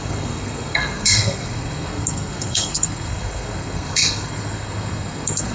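Scattered clicks and short scratchy sounds from working a computer mouse on a desk, with one sharp click about two and a half seconds in and a quick double click near the end, over a faint steady hiss.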